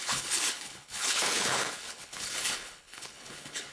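Plastic bubble wrap rustling and crinkling as it is peeled off a boxed radio, with scattered crackles and one louder, longer rustle about one and a half seconds in.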